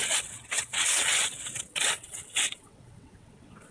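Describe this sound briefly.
Easter egger hens scratching and pecking through dry leaves and grass.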